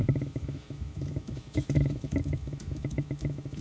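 Irregular soft clicks of a laptop keyboard being typed on, picked up through the podium microphone over a low steady hum.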